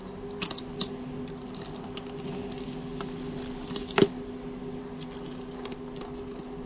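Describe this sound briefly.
Scattered clicks and light taps of the round LED ceiling spotlight's plastic parts being handled and fitted back together.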